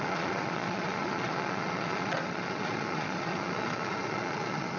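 Bridgeport 1ES horizontal milling machine running: a steady electric-motor and gear hum with several constant tones, and one sharp click about two seconds in.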